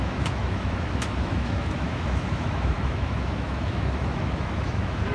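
Strong typhoon wind, a steady rumbling roar with the gusts buffeting the microphone. A brief horn-like tone sounds near the end.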